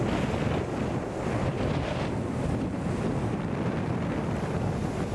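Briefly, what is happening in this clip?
Ocean surf breaking and washing over rocks, with strong wind buffeting the microphone in a steady low rumble.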